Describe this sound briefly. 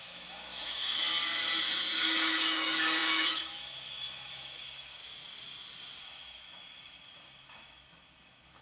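Abrasive cut-off saw (chop saw) running loud and steady with a high screech as it cuts metal.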